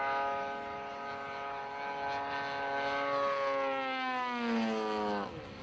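Engine and propeller of a large radio-controlled aerobatic plane running at high power in a low pass. It grows louder to a peak about three and a half seconds in, drops slightly in pitch as it goes by, and cuts off suddenly near the end.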